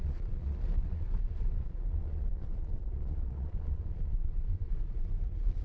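Steady low rumble of a small Honda car driving uphill on a mountain road, heard from inside the cabin: engine and tyre noise with wind buffeting the microphone.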